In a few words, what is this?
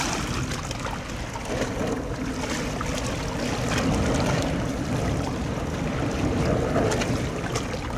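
water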